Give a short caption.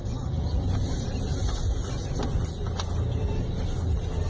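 Vehicle driving over rough off-road ground, heard from inside the cabin.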